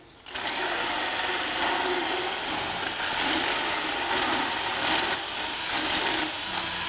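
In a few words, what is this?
dental float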